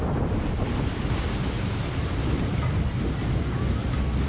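Water churning and splashing around a crocodile-shaped jet-ski ride vehicle as it is swung around a circular water channel, with wind buffeting the microphone in a steady low rumble.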